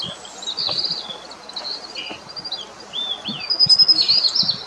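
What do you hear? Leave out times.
Small birds chirping and twittering in quick, short high phrases, scattered through a quiet forest background.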